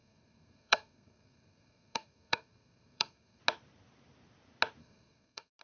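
Computer mouse button clicking: nine sharp single clicks at uneven intervals, the last two fainter near the end.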